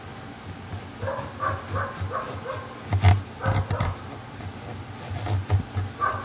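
A dog barking in the distance in a run of short, quick barks, with a pause and then single barks later on. A couple of soft knocks come about three and four seconds in.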